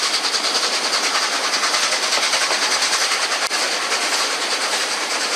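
Steam-hauled passenger train running along, heard from an open carriage window: a steady rush of wheel and air noise, with one sharp click about three and a half seconds in.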